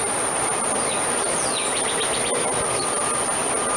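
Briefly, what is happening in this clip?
A steady, high-pitched buzz of insects.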